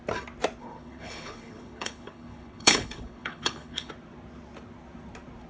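Scattered metallic clicks and taps of a screwdriver and hand tools working on a bench grinder's metal motor housing, with one sharp clank about three seconds in.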